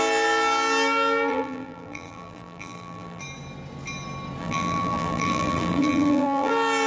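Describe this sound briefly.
EMD SW8 diesel switcher's air horn sounding the grade-crossing pattern: two long blasts, one short.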